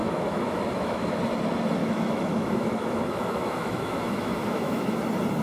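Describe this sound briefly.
Freight train of flat wagons rolling past at steady speed: a continuous rumble and clatter of wagon wheels on the rails.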